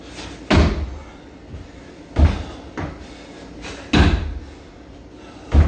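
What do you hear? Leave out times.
Repeated thuds of feet landing on a homemade wooden plyometric box and stepping back down to the floor during box jumps.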